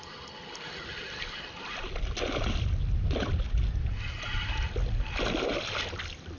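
A small hooked pike thrashing at the surface on the line, splashing three times during the fight, over a low rumble.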